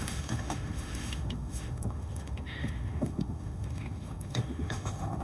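A few sharp clicks and faint handling noises from hands working in the engine bay. The two clearest clicks come about half a second in and near the end.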